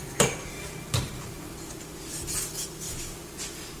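Cookware being handled at a stovetop pot: three sharp knocks of utensils against the pot, two in the first second or so and one near the end, over a steady low hum.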